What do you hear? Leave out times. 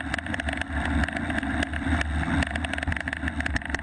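Loud, continuous rattling and rumble from an action camera mounted on a bicycle's front fork, shaken as the knobby front tyre rolls over packed snow. A small loose part inside the camera rattles with every jolt, giving the harsh, unpleasant noise.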